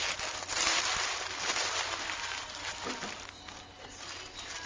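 Paper being crumpled and crinkled by hand. It is a dense crackle, loudest in the first two seconds, that fades after about three seconds.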